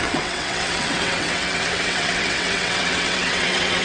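Roomba 614 robot vacuum running, its vacuum motor and brushes giving a steady whir while it carries a heavy portable carpet cleaner on its top. A steady hum runs under it and cuts off near the end.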